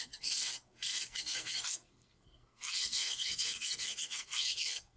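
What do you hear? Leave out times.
Sanding block with sandpaper rubbing along a small model-aircraft wing in quick back-and-forth strokes.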